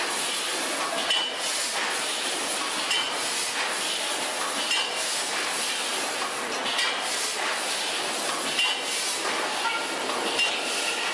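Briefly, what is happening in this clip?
VFS5000FS vertical form-fill-seal packaging machine running.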